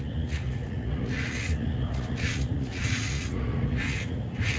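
Injector safety razor scraping through two days of stubble and lather on the neck during a with-the-grain pass, in a series of faint, short, irregular strokes.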